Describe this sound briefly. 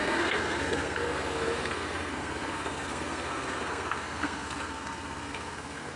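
Jeep Wrangler Rubicon's 4.0-litre straight-six running at low trail speed, a steady low rumble growing fainter as the Jeep pulls away. Scattered light cracks and ticks sound throughout.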